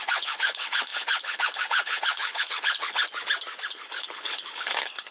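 Hacksaw cutting through 1.5-inch PVC pipe with quick, even back-and-forth rasping strokes. The sawing stops about four and a half seconds in, followed by a few short knocks.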